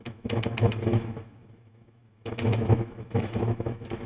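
Computer keyboard typing: quick runs of key clicks in two spells with a pause of about a second between them, over a steady low hum.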